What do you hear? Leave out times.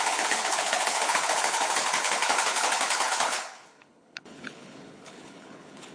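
Wind-up flying bird toy beating its wings on the floor, a fast rattling clatter. It comes in two runs.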